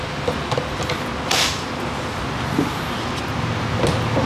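A few light clicks and one sharp clack about one and a half seconds in, made as the cordless track saws and their gear are handled, over a steady low hum of the room.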